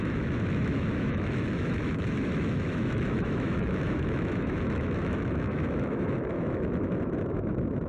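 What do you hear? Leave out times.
Loud, steady wind rush buffeting the microphone of a camera moving along a road, with no clear engine note.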